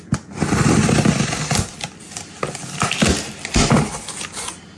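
Scissors cutting through a cardboard box: a run of crunching cuts about a second in, then several sharp snips and clicks a little later.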